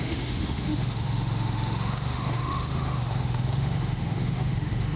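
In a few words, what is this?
crowd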